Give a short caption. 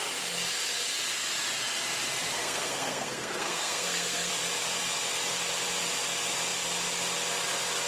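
Festool Trion jigsaw with a bi-metal blade running steadily as it cuts through a wooden drawer front, with a Festool CT33 dust extractor running alongside it, switched on by the saw's trigger.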